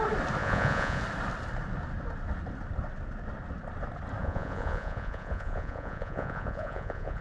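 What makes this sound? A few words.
splash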